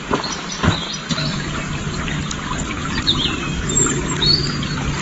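Shallow forest stream trickling over stones, with a bird calling a few times in short whistled notes near the middle. A few sharp clicks stand out, the loudest about half a second in.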